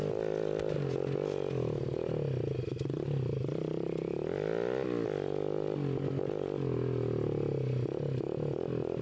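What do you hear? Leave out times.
Small 110 cc pit bike engine running on a trail ride. The throttle opens and closes, so the pitch rises and falls repeatedly.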